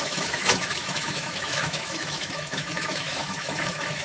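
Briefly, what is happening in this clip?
Water running and splashing steadily as buckets are filled and a steel pot is dipped and poured, with a few short sharp knocks scattered through.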